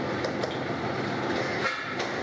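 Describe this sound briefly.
Metal lathe running and turning a stack of motorcycle front sprocket blanks on a mandrel, the tool cutting steel with a dense, steady machining noise. A few short, sharp metallic clinks come through it.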